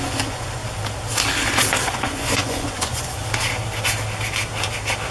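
Paper rustling and light taps as pages and tucked-in paper pieces of a handmade junk journal are handled and turned, in scattered, irregular bursts over a low steady hum.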